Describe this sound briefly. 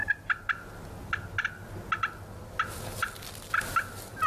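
Turkey call worked by hand to imitate a hen: a few sharp, scattered clucks.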